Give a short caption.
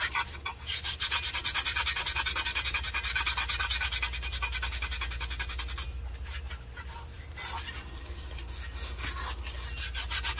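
Fast, repeated rubbing on a glitter-coated tumbler.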